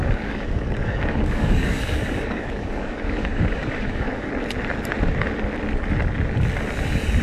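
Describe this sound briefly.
Riding a Trek Top Fuel mountain bike along dirt singletrack: wind buffets the action camera's microphone over tyre noise and the bike's occasional knocks and rattles.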